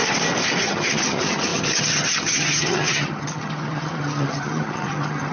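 A wad of wet aluminium foil scrubbed rapidly back and forth against a bicycle's chrome fender to polish off rust, giving a dense scratchy rubbing that stops about two and a half seconds in.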